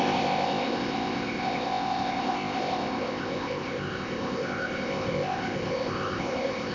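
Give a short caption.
Electric VNA warehouse truck lowering its raised cab and forks down the mast.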